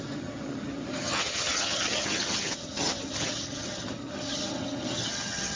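Handheld laser rust-removal cleaner working on a rusty metal grate: a steady electric hum under a fizzing hiss that swells and fades as the head sweeps over the rust. The hum stops about four and a half seconds in.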